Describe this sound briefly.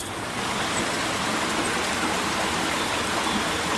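Rainforest creek running over rocks.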